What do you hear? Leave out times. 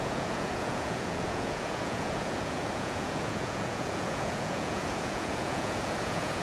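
Steady wash of sea water on a rocky shore, an even hiss without breaks.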